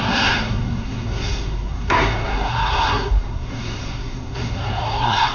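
A woman breathing slowly and deeply while holding a stretch: three long, airy breaths, the one near the middle starting with a sharper, louder intake.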